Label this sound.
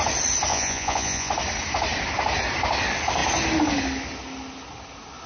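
high-speed train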